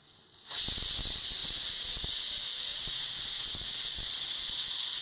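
Stovetop pressure cooker whistling: steam forces past the weight in one long, loud shriek of about five seconds, starting under a second in, with a high whistle over the hiss. The cooker has come up to pressure, and this whistle is one of the three counted for cooking the vegetables.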